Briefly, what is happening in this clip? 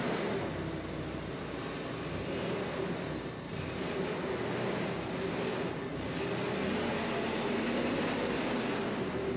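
Engine noise of a Clark forklift driving across the shop floor, running steadily with no letup.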